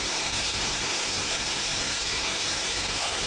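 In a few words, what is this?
air hiss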